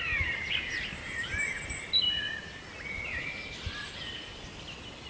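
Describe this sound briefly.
Several songbirds singing together, a busy mix of overlapping chirps and gliding whistled notes.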